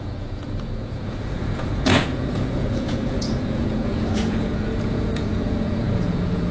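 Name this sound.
knock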